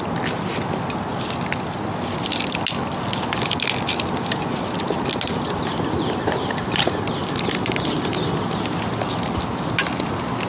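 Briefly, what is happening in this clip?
Freshly lit pine needles and twigs crackling as they burn in a small folding metal wood stove, with a scatter of sharp pops and snaps.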